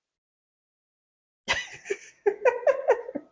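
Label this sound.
laughter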